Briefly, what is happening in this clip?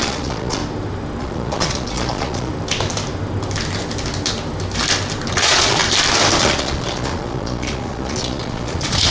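Foil trading-card pack wrappers crinkling and tearing as they are opened by hand, in several short bursts of crackling.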